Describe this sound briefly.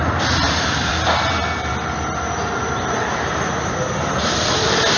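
Pieri AVR 400 ring-type stretch wrapper running over a steady machine hum, with hisses of compressed air.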